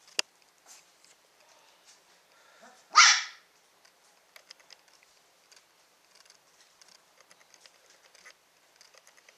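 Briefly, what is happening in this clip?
Saint Bernard puppies.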